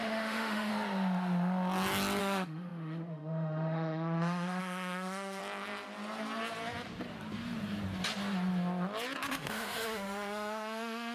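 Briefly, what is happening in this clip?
Rally cars, Renault Clios among them, passing one after another at full throttle, their engines rising in pitch through each gear and dropping on the shifts and braking. Several sharp cracks ring out from the exhausts along the way.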